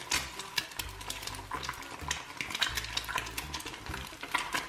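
Eggs frying in hot oil in a cast-iron skillet, a steady sizzle dotted with frequent sharp crackles and pops of the fat.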